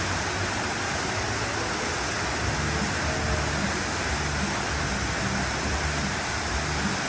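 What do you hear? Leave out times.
Artificial rock waterfall cascading in several tiers into a pool: a steady, unbroken rush of falling water.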